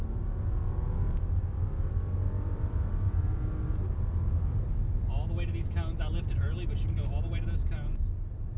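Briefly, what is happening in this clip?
Bentley Bentayga's twin-turbo 6.0-litre W12 engine accelerating hard, heard inside the cabin.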